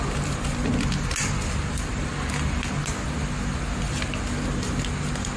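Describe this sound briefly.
Sheet of origami paper being folded and creased by hand: scattered sharp crinkles and clicks.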